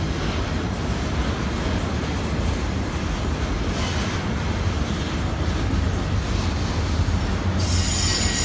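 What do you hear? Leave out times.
CSX double-stack container freight train rolling past: a steady low rumble of the cars' wheels on the rail.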